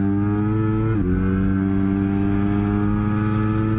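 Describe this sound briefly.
Aprilia RSV4 1100 Factory's 1078cc V4 engine and exhaust under full-throttle acceleration, heard from the rider's seat. The engine note climbs in pitch through each gear and drops sharply at six quick upshifts, and the climbs grow longer and slower in the higher gears.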